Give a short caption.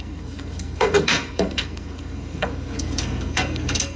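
Half-inch wrench and ratchet working bolts on a steel mower bracket: scattered sharp metal clicks and clinks, some in quick clusters, as the bolts are tightened by hand.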